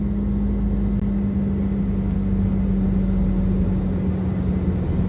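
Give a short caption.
Private jet cabin noise in flight: a steady low drone of engines and airflow with a constant hum.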